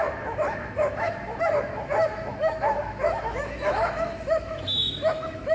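German Shepherd dog barking over and over, short yelping barks at about three a second, at a steady pitch.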